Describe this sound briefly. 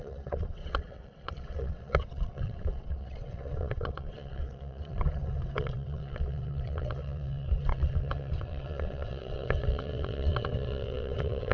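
Water splashing and slapping against a kayak's hull as it is paddled through choppy open water, with irregular sharp splashes.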